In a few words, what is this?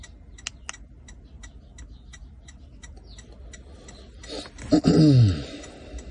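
hazard flasher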